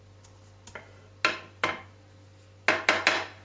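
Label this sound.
wooden spoon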